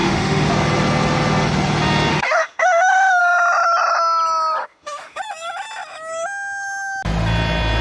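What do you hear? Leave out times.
A montage of animal and machine sounds.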